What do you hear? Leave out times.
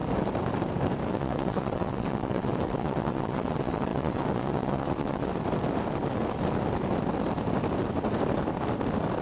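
Microlight trike in cruise: a steady rush of airflow on the wing-mounted microphone, mixed with the drone of the engine and pusher propeller, unchanging throughout.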